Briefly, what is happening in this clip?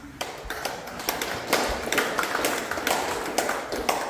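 Irregular light taps and knocks from a barefoot kapa haka group shifting its feet and hands on a hard hall floor, in an echoing room.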